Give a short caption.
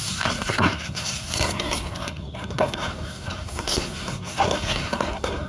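Paper-and-cardboard packaging of an Apple Watch SE box being handled: scattered taps and clicks.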